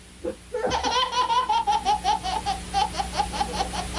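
A baby laughing hard: after a short sound about half a second in, a long run of rapid, even laugh pulses begins just before a second in and slowly drops in pitch. A steady low hum runs underneath.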